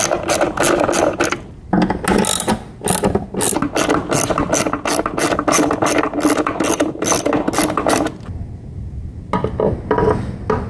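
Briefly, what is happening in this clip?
Hand socket ratchet on an extension clicking in quick runs as bolts on the engine are turned.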